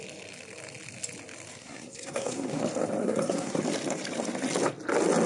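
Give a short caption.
Garden hose spray nozzle running, a steady hiss of water splashing onto grass and into a plastic kiddie pool.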